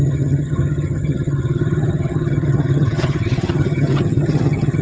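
A small motorcycle engine running steadily at low road speed, a rapid even putter, with a couple of light knocks past the middle.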